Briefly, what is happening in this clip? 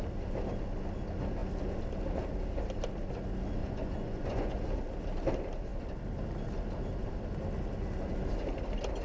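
Four-wheel-drive vehicle driving on a deep sandy track, heard from inside the cabin: a steady engine drone with scattered knocks and rattles from the body over the ruts.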